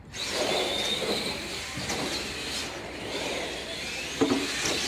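Radio-controlled monster trucks racing, their electric motors and gears whining up and down in pitch over the noise of tyres on the floor; the sound comes in abruptly about half a second in. A short knock about four and a half seconds in, as of a truck landing or striking a ramp.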